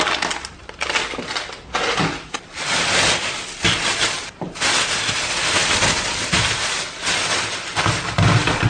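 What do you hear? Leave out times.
Thin plastic bag crinkling and rustling as Oreo cookies are handled in it.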